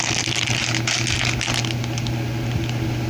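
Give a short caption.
Clear plastic packaging bag crinkling as it is handled.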